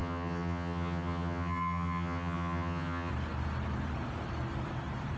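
Steady low traffic rumble, with one short car-horn toot about two seconds in.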